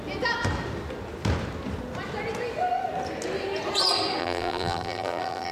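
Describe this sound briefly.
Basketball bounced on a hardwood gym floor.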